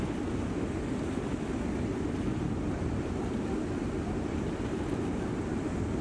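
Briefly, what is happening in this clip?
Steady rush of fast-flowing, choppy river water, with wind buffeting the microphone.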